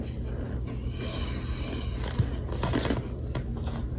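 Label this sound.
powder mix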